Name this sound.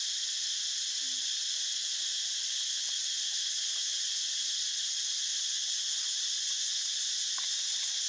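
insects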